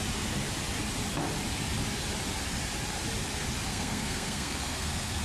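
High-pressure washer spraying water onto a truck: a steady, even hiss with a low hum underneath.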